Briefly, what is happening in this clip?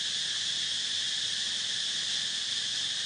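Continuous insect chorus: a steady, high-pitched drone that holds without a break or change.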